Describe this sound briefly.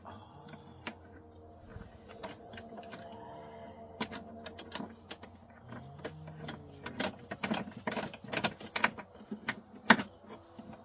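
Light metal clicks and clinks of a steel turnbuckle, its hook and a short chain being handled as the turnbuckle body is twisted to tighten a tie-down.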